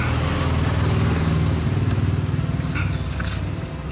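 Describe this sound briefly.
A motor vehicle, likely a motorbike, running past.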